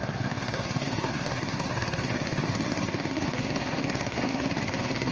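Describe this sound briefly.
Two-wheel hand tractor's single-cylinder diesel engine running steadily as it works a flooded rice paddy.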